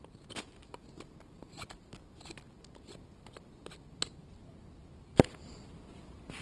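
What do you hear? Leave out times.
Knife cutting and shaving a stick of resinous pine into sap-rich kindling: a run of short scraping, cracking cuts.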